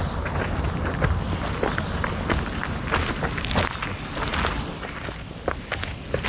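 Footsteps on a dirt bush track, a quick, uneven run of steps.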